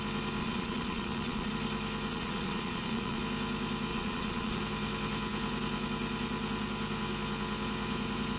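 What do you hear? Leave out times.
CRS708D common rail diesel test bench running steadily: drive motor and high-pressure pump with a high whine on top.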